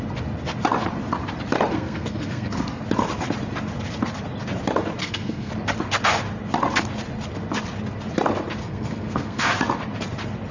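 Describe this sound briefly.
Tennis rally on a clay court.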